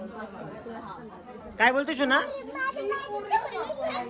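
Voices talking: a young child's high-pitched voice about two seconds in, among other chatter.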